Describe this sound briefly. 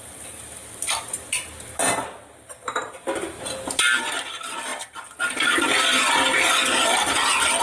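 A utensil scraping and knocking against an aluminium pot of cooked dal as the dal is worked.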